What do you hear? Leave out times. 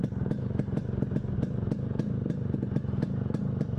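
Yamaha RX100's two-stroke single-cylinder engine idling through a six-hole silencer.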